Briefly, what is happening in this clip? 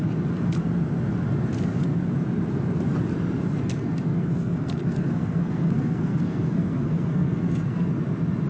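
Steady cabin noise inside an Airbus A340-300 airliner: a constant low hum, with faint scattered ticks and rustles as a paper safety card and menu are handled in the seatback pocket.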